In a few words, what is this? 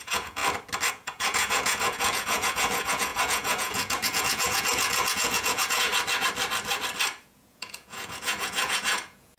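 file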